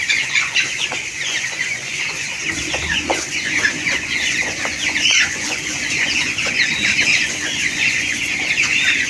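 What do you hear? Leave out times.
A large flock of broiler chickens in a poultry shed calling all at once, a dense, continuous chatter of many overlapping short calls.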